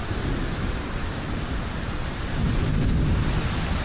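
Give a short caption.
Heavy rain falling steadily, with several low rolls of thunder.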